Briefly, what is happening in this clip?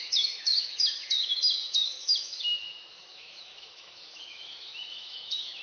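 A songbird singing long phrases of rapid, repeated high notes, with short pauses between the phrases.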